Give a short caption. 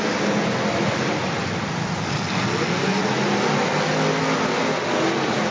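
Several demolition derby cars' engines running and revving together, their pitches rising and falling and overlapping over a dense, loud din.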